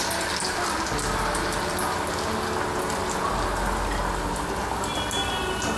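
Pinwheel samosas deep-frying in hot oil in a kadai: a steady sizzle with many small crackles from the bubbling oil.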